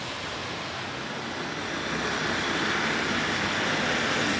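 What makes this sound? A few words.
model train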